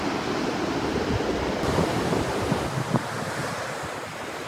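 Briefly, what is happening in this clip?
Ocean surf washing onto a beach, heard with wind buffeting the microphone in a few low thumps.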